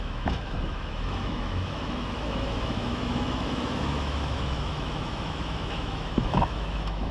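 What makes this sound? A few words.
car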